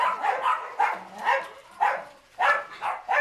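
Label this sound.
dog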